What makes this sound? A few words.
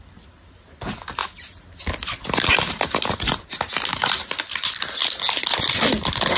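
card pack wrapper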